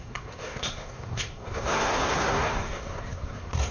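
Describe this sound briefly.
Loose sand sliding down a cliff face as it is scraped with long bamboo poles.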